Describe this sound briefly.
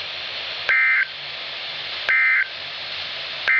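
Midland weather alert radio sounding the three short data bursts of an EAS end-of-message code.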